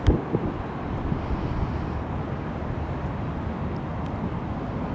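The CFM56 jet engines of a Sun Country Boeing 737-800 give a steady noise as the airliner rolls out along the runway just after landing. There is one sharp knock about a quarter second in.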